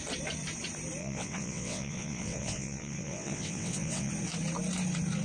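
Eating by hand: chewing, with small clicks and taps as fingers scrape rice across a steel plate. Under it runs a low steady hum that grows louder toward the end, and a thin high whine.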